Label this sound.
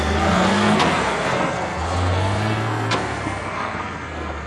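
truck engine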